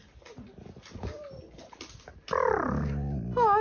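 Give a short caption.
Dalmatian puppies playing.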